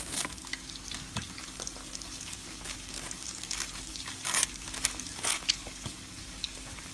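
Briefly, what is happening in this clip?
Table knife scraping butter across the crisp surface of toasted bagel halves: repeated, irregular scratchy rasps with an occasional sharp click.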